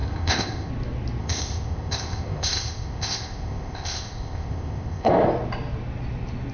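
Grease plug being screwed into the high-speed shield of a Sumitomo Cyclo gearbox: a run of short metallic clicks about one every half second, then a louder knock near the end.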